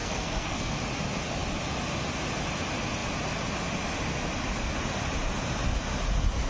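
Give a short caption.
River water rushing steadily over a low concrete weir and down its stepped spillway, with a few brief gusts of wind buffeting the microphone.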